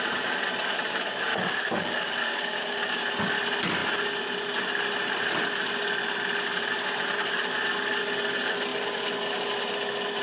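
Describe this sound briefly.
Benchtop mini lathe switched on and running, its motor and gears whining steadily, while a cutting tool scrapes against a spinning titanium bar.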